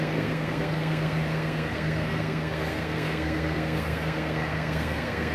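A steady mechanical hum with a faint hiss, unchanging throughout.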